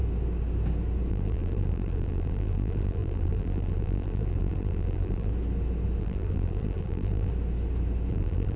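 A steady low hum and rumble, unchanging in level throughout, like machinery running in the background.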